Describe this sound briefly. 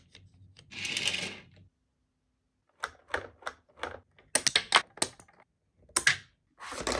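Hard plastic toy pieces clicking, knocking and scraping as a pirate ship playset and a small toy boat are handled: a run of separate sharp clicks with a few short scrapes between them.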